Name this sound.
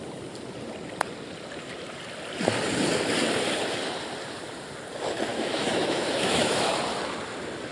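surf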